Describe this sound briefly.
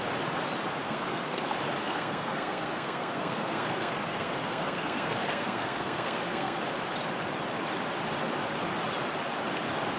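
Shallow river flowing over and around boulders: a steady, even rush of water.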